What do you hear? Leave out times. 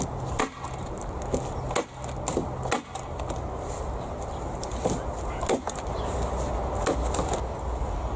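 Staple gun firing staples through a plastic liner into the wooden sides of a planter box.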